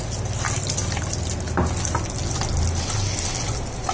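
Hand squishing and kneading a wet mixture of ground mutton, egg and spices in a steel bowl: soft, wet squelching with a couple of sharper ticks, about two seconds in and near the end, over a steady low hum.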